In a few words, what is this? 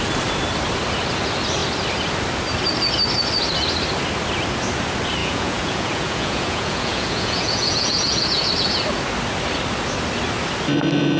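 bird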